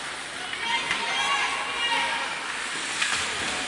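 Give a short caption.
Ice hockey game heard from the stands: a steady hiss of skates on the ice under the background chatter of spectators, with scattered sharp knocks of sticks and puck.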